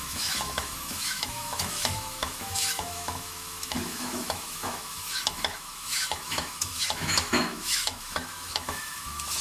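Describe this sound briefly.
A spatula stirs and tosses boiled macaroni with sauces in a metal karahi over the flame, scraping and clicking against the pan again and again, with a faint sizzle from the frying.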